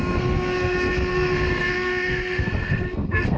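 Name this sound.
steam whistle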